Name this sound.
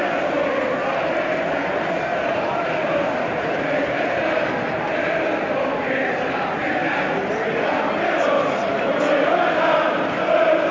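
crowd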